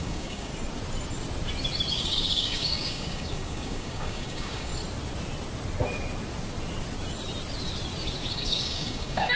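Llama calls: a faint, pulsing high call about one and a half seconds in and another shortly before the end, then a loud call with a strong low tone and many overtones starts near the end, over a steady background hiss.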